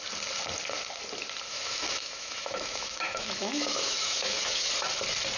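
Chicken, onion and chickpeas sizzling in oil in a pot while a wooden spoon stirs and scrapes them, with scattered small knocks of the spoon against the pot. The sizzle grows louder about three and a half seconds in as the pieces are turned.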